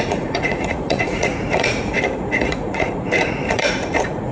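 Light, irregular metallic clicks and ticks from a small hex-driver front sight tool working against a Glock pistol slide, with a sharper click near the end.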